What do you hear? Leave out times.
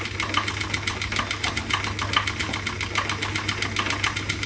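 Spinning wheel running steadily as silk and merino singles are plied together: an even mechanical whirr over a constant low hum.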